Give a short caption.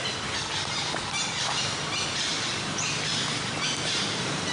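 Outdoor ambience of many small birds chirping in short high calls, over a steady low hum.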